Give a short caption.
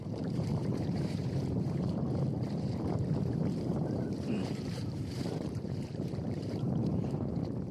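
Wind buffeting the microphone over the swishing and sloshing of legs wading through shallow seawater, with uneven surges in the noise.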